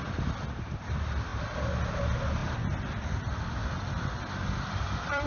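Diesel semi-truck hauling a tanker trailer pulling out and accelerating slowly past, its engine running low and steady with tyre noise on wet pavement. Near the end a horn sounds in two short blasts.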